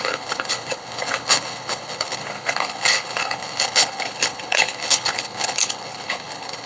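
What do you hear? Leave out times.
Scissors cutting the corners off a glued cardstock panel: scattered short snips with paper rustling.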